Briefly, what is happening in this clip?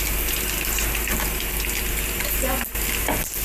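Fish crackers deep-frying in hot oil.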